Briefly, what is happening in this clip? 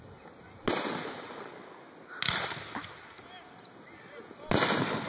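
Aerial firework shells bursting overhead.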